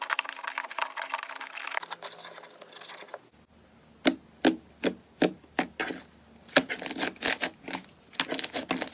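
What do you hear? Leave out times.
Slime and clay being pressed, squeezed and kneaded by hand.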